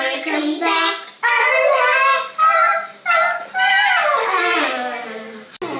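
A young girl singing without clear words in a high voice, holding and bending notes, with one long downward slide near the end. A sharp click sounds just before it stops.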